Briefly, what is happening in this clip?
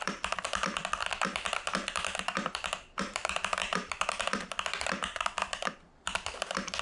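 Typing on a stock Keychron V1 mechanical keyboard with pre-lubed Gateron Phantom Red linear switches, Keychron Cherry-profile PBT doubleshot keycaps and stock stabilizers: fast continuous keystrokes with a muted sound, broken by a few brief pauses.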